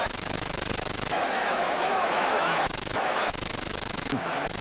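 Boxing arena crowd cheering as a steady roar, its level and tone changing abruptly several times where the replay footage is cut together.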